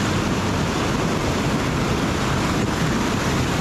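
Ocean surf breaking and washing up the beach, with wind buffeting the microphone in a steady rumble.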